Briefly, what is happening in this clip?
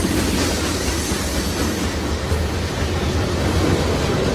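Freight train cars rolling past at speed: a steady rumble of steel wheels on rail with repeated clicking of the wheels over the track.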